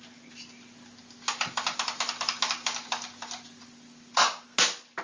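Buzz Bee Panther air-powered dart blaster being worked: a quick run of clicks for about two seconds, then, about three and a half seconds in, a loud shot with a short burst of air, followed half a second later by a sharp crack.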